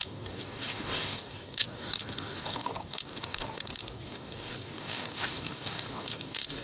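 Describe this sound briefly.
A long thin stick being split lengthwise by hand, its wood fibres giving irregular sharp cracks and crackles as the two halves are pulled apart and the split runs down the grain.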